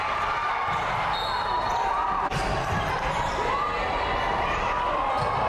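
Live women's college basketball game sound: a basketball bouncing and short squeaks from sneakers on the court over steady crowd noise in an arena.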